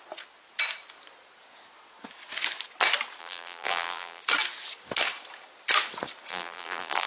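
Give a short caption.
Hand saw working in wood: scattered sharp strokes and snaps, some with a brief high metallic ring.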